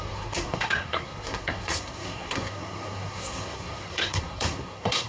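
Chinese cleaver chopping roast meat on a thick round wooden chopping block. A quick run of sharp chops is followed by a pause of about two seconds, then more chops near the end.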